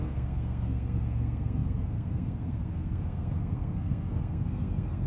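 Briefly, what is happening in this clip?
Steady low engine rumble from the tug towing the boat, the towed yacht's own engines being off.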